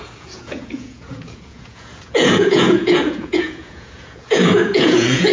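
A person coughing close to the microphone in two loud bouts, each about a second and a half long and made of several short coughs.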